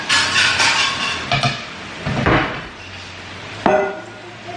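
Stainless steel kitchen vessels clinking and clattering as they are handled and set down: a run of ringing clinks in the first two seconds and one sharp ringing clank about four seconds in.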